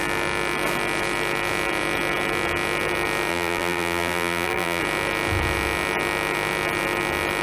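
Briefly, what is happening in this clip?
Steady electrical hum made of several constant tones over a faint hiss, with no distinct needle clicks.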